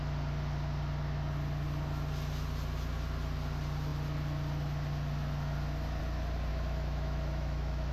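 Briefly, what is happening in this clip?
High-pressure drain jetter's engine running at a steady drone, with the hiss of its wash-down wand spraying water across a concrete floor.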